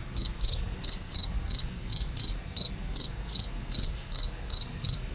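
Insect chirping, high and even, about three chirps a second over a low hum; it stops abruptly near the end.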